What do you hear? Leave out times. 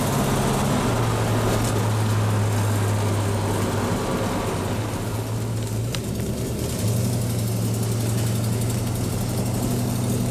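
1967 Dodge Coronet 500's 383 cubic-inch big-block V8 running as the car is driven. The engine note steps up and down several times with the throttle.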